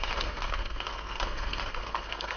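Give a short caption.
Audience applauding: many hands clapping unevenly, with individual claps standing out, quieter than the speech around it.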